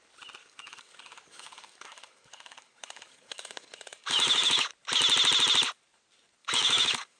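Airsoft AKS-74U electric gun firing three short full-auto bursts about four seconds in, each a rapid, even rattle, the third the shortest. Before them, quiet footsteps through dry grass.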